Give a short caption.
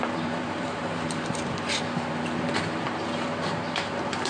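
Scattered sharp clicks and small taps of scissors being handled on a hard floor, over a steady low hum.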